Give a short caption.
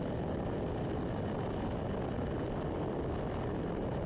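Steady, unbroken drone of a vehicle driving: engine and road noise at an even level.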